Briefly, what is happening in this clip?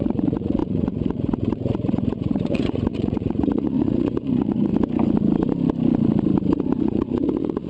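Trials motorcycle engine running at low revs and blipped as the bike picks its way over rock, with clattering knocks throughout.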